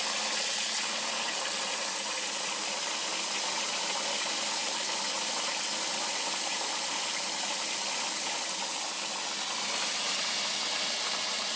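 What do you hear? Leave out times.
Tap water running hard into a stainless steel bowl of salmon roe being rinsed in a sink.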